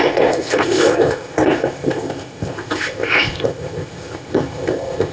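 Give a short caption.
Plastic clicks, knocks and scraping as a screwdriver pries at the rear tray of a Canon G3060 printer's plastic housing.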